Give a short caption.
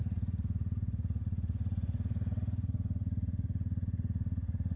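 Yamaha sport quad's engine running steadily at low speed close to the microphone.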